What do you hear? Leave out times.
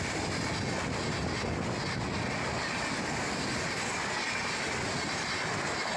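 An Indian Railways express locomotive sounds its horn in two blasts.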